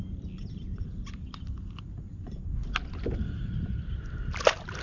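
Wind rumbling on the microphone over scattered small clicks and knocks of fishing gear and hands as a small redfish is handled from a kayak, with one brief loud scuffle near the end.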